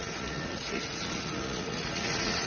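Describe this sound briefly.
MIG/MAG welding arc from a Fronius MTW500i torch on thick steel plate at about 300 A: a steady, unbroken hiss.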